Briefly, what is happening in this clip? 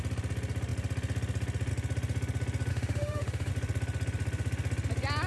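Small boat-mounted engine running steadily, driving a water pump that sprays canal water through a nozzle with a rushing hiss.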